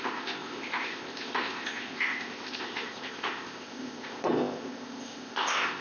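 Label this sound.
developing tank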